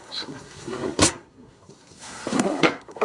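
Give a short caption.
Pneumatic roofing nailer firing nail after nail through the edge of galvanized steel valley metal into the roof deck.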